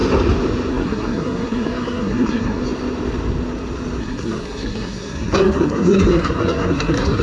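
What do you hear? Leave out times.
JCB tracked excavator's diesel engine running steadily under load as it digs and loads rock into a dump truck.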